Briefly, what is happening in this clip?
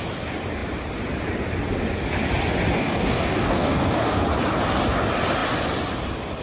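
Sea surf breaking on a sandy beach.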